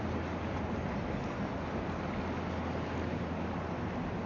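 Boat engine running with a steady low drone, under a constant rush of wind and water noise.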